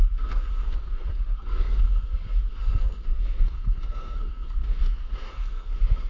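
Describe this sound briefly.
Stand-up paddleboard paddling through calm water.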